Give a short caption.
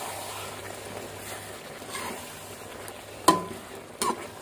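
Chicken in a thick onion-and-spice masala sizzling in a pan as it is fried, stirred with a metal spatula.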